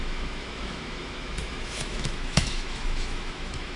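A few faint, scattered clicks over a quiet steady room hum, the sharpest about two and a half seconds in.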